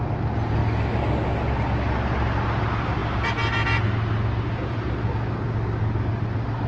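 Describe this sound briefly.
A flock of sandhill cranes calling.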